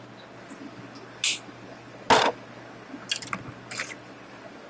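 Small metal items being handled on a jeweler's soldering board: a few light, sharp clicks and one louder knock about two seconds in.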